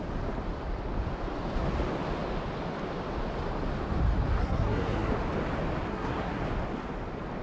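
Small waves breaking and washing up a sand-and-pebble shore in a steady wash of surf, swelling a little in the middle, with wind buffeting the microphone.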